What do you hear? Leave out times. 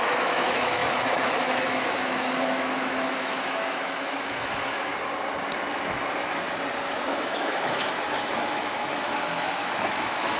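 Seibu 2000-series electric train pulling away from a station.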